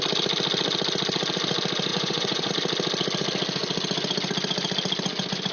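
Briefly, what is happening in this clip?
Vintage Maytag washing machine's small two-stroke gasoline engine running steadily in a fast, even putter, driving the agitator through a load of wash water.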